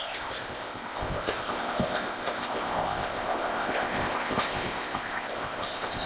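Water sloshing and splashing as a herd of African elephants wades and swims, with gusts of wind on the microphone and a few short bird chirps.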